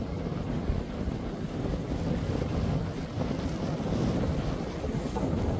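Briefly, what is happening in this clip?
A Pursuit cabin boat under way at speed, its engine and the wash of its bow wave against choppy water blended into a steady low rumble, with heavy wind noise on the microphone.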